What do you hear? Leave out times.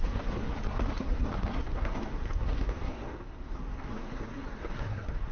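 Mountain bike ridden fast down a dirt trail: wind buffeting the chin-mounted camera's microphone as a low rumble, with the tyres rolling over the ground and the chain and frame rattling in many quick clicks.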